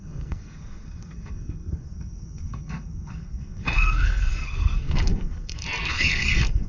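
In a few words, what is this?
fishing reel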